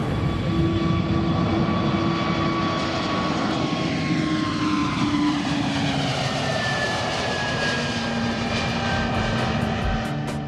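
Bombardier CS100 jetliner taking off and climbing away, its two Pratt & Whitney PW1500G geared turbofans at takeoff thrust. A steady, loud jet-engine noise carries several engine whine tones that slide down in pitch as the aircraft passes.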